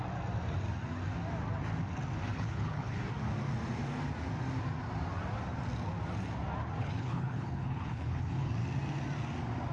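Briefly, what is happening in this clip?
Demolition derby cars' engines running and revving as they ram one another in a pack, with nearby spectators in the stands talking and shouting over them.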